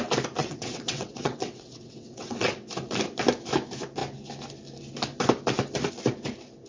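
A deck of tarot cards being shuffled by hand, the cards slipping and slapping against each other in a run of quick, uneven soft clicks.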